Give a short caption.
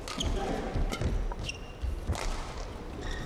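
Badminton rally: about four sharp cracks of rackets striking the shuttlecock.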